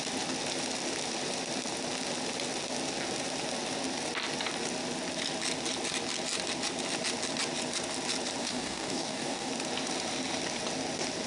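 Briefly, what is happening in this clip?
Sliced carrots and other vegetables sizzling in oil in a frying pan on a portable butane gas stove.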